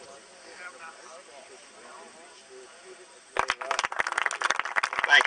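Indistinct talking among a group of people. About three and a half seconds in, it gives way suddenly to a much louder stretch of sharp crackling clicks mixed with a voice from a handheld microphone and portable amplifier being handled and switched on.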